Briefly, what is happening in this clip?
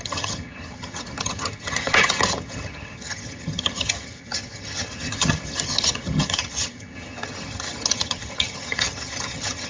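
Paper US dollar bills rustling and crinkling as a stack of cash is leafed through and counted by hand, with many short irregular crackles.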